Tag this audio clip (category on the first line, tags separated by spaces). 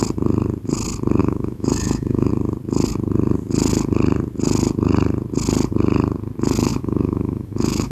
Sound effects > Animals
Cat Animal Sleep